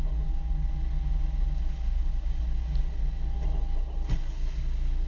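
Engine of a Sealegs amphibious boat running steadily as the boat drives on its wheels down a concrete ramp, with one brief knock about four seconds in.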